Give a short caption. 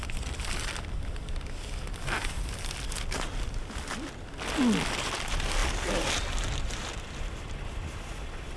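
Black plastic bag and duct tape crinkling and crackling as they are wrapped, a dense rustle with louder crackles.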